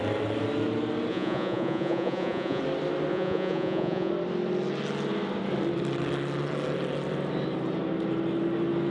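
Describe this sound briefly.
Engines of several historic racing cars of the late 1950s and early 1960s running hard on a racetrack, their notes rising in pitch over and over as they accelerate through the gears, with more than one car heard at a time.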